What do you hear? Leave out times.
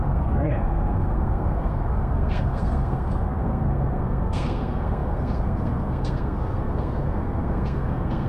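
Light clicks and knocks from hands fitting the plywood firewall and its clamps, over a steady low background hum of a large hall.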